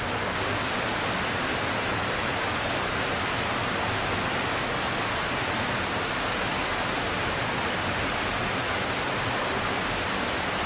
At the water driven wood saw house, which is now turned into a museum. The sound of an outdoor water wheel.
soundmap d - social ambiences, water sounds and topographic feld recordings